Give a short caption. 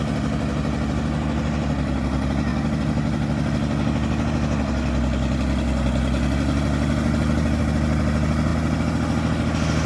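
Engine of a homemade wood-hauling truck running at a steady, unchanging pitch.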